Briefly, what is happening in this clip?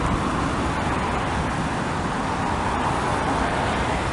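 Heavy diesel machinery running steadily as a Caterpillar 336E excavator works a demolition grapple.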